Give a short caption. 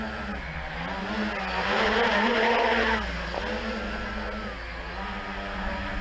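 Tricopter's electric motors and propellers buzzing in flight.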